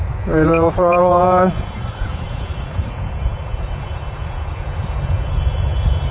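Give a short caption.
Wind rumbling on the microphone, with a faint thin whine from a small electric RC plane's motor as it comes in to land.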